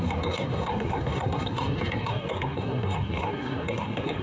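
Gram-flour (besan) batter being beaten by hand in a glass bowl: a quick, regular run of wet slaps and light ticks, several a second.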